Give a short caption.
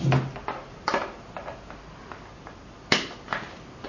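Handling noises from an old articulated metal desk lamp: a series of separate sharp clicks and knocks.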